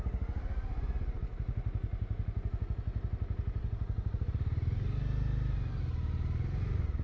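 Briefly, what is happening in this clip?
Motorcycle engine running as the bike is ridden along a road.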